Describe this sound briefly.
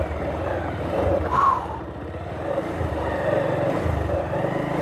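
Motorcycle engine running at low revs as the bike rolls slowly over a rough dirt track, with the revs rising and falling a few times.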